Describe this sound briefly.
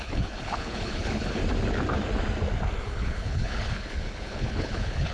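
Wind buffeting the microphone and the rumble and rattle of an Ibis Ripmo AF mountain bike rolling over dirt singletrack, steady throughout.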